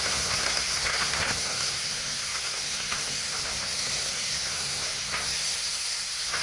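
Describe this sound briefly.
Steady rushing hiss of wind and water around a small sailing yacht under way, with a few short ticks scattered through it.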